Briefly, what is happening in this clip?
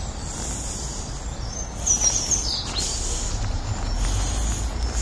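Woodland ambience: a steady high-pitched insect hum.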